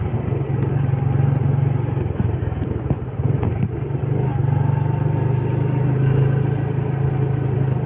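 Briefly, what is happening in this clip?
Small underbone motorcycle engine running while being ridden, heard from the rider's seat over road noise.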